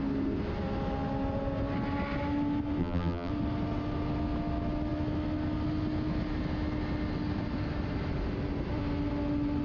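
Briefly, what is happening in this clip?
Superbike engine running at a steady cruising speed, heard from the rider's seat under heavy wind rush; the engine note wavers slightly in pitch a few times but never revs hard.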